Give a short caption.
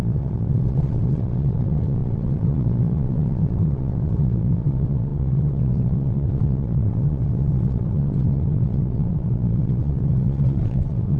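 Steady low rumble of a car cruising on an expressway: tyre, road and engine noise heard from inside the car.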